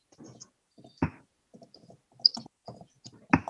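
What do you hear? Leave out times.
Typing on a computer keyboard: faint, irregular key clicks.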